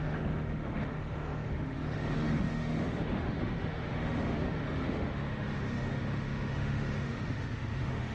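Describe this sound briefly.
ATV engine running steadily while riding along a sandy dirt trail, with wind buffeting the microphone.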